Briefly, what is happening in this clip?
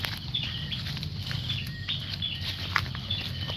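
Footsteps in sandals on a muddy path and brushing through wet grass and brush, a scatter of sharp clicks and rustles.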